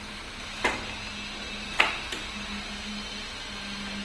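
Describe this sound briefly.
Three sharp metallic clicks from a Godrej Ultra XL+ Twinbolt rim door lock as its snib lever and latch are worked by hand.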